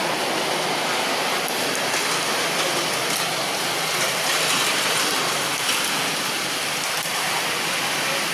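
Steady rushing outdoor noise among forest trees, with a few faint sharp ticks scattered through it.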